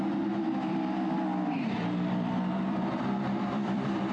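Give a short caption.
Drag-race car engines running loud at high revs.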